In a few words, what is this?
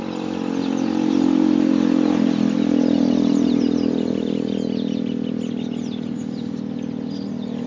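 vehicle engine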